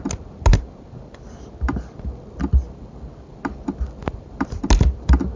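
Scattered, irregular clicks of a computer keyboard and mouse as parameter values are entered, about a dozen short taps with long gaps between them. The sharpest click comes just under a second in, and a small cluster comes near the end.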